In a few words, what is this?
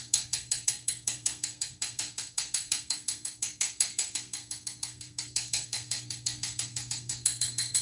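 sieve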